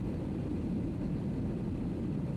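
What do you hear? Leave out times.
Steady low rumble of an Airbus A320neo's jet engines running, with a faint steady whine above it and no change in level.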